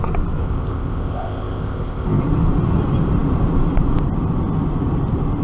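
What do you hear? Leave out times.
Steady low rumble of an Airbus A321 airliner cabin in cruise, engine and airflow noise.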